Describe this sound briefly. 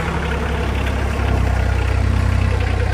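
Compact tractor with a front-end loader driving past.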